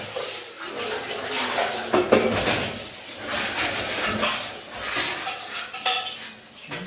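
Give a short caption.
Metal clattering and knocking of an oven tray and cutlery being handled, irregular clinks and scrapes throughout.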